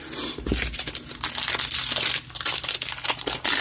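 Foil wrapper of an Epic Trading Card Game booster pack crinkling and being torn open by hand: an irregular run of crackles, loudest near the end.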